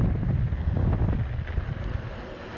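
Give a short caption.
Mountain bike rolling over grass and a leaf-strewn dirt trail.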